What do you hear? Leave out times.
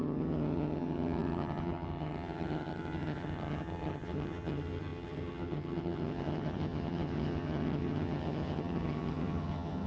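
Suzuki sportbike engine at high speed, heard from on board over heavy wind rush.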